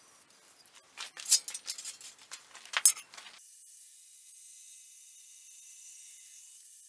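A flurry of sharp metal clinks and scrapes from a forged steel blade blank being handled and marked on an anvil, starting about one and a half seconds in and stopping abruptly about two seconds later, followed by a faint steady hiss.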